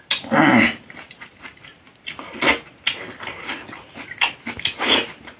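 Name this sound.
cat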